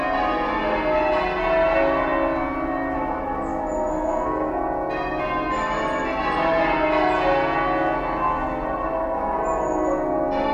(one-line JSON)
{"title": "Remembrance Day, Worcester Cathedral, UK - Remembrance Day Bells", "date": "2019-11-10 11:00:00", "description": "Recorded from College Green at the back of the cathedral to reduce traffic noise and concentrate on the bells. A single gun salute, the Bourdon Bell strikes 11am. a second gun, muffled singing from inside the cathedral then the bells make their own partly muffled salute. They rang for much longer tha this recording. Recorded with a MixPre 3, 2 x Sennheiser MKH 8020s and a Rode NTG3 shotgun mic.", "latitude": "52.19", "longitude": "-2.22", "altitude": "26", "timezone": "Europe/London"}